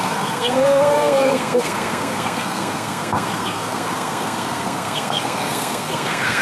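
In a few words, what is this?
rooster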